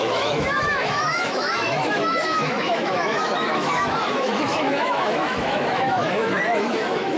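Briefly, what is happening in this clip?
Many young children talking and calling out at once, a steady, busy babble of high voices.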